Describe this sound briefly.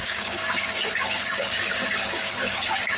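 Water pouring from a pipe into a small tarpaulin fish pond, splashing steadily onto a churning surface crowded with tilapia, with a faint steady hum underneath.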